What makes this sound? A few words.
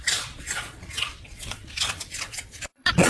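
dog chewing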